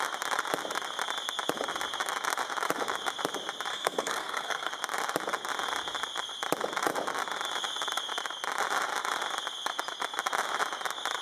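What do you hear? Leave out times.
Aerial fireworks display: a dense, continuous crackling and popping of bursting shells and crackling stars.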